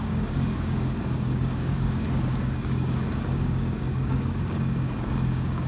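A boat motor idling, a steady low hum.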